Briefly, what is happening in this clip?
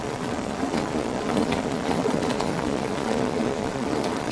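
Heavy thunderstorm rain falling steadily, with many drops ticking on the window glass.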